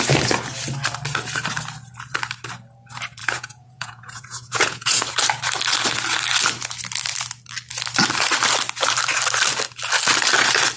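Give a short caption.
Cardboard phone box and plastic packaging being handled, rustling and crinkling in several bursts with short pauses between them.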